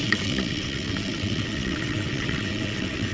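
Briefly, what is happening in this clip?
Steady wind and road rumble on the microphone of a camera riding on a moving bicycle.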